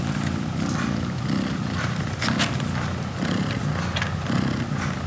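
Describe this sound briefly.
Mother cat purring while her newborn kittens nurse: a low rumble that swells and fades with her breathing, under small scattered clicks.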